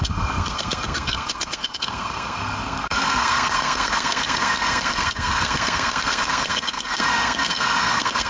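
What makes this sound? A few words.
hammer on anvil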